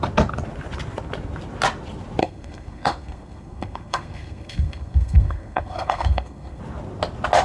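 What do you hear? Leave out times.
V-Force Grillz paintball mask being handled and reassembled on a tabletop: irregular clicks, snaps and knocks of its plastic frame and lens.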